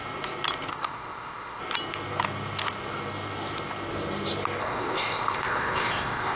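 Outdoor ambience with a low steady hum, scattered sharp clicks and ticks at irregular moments, and a short falling chirp near the end.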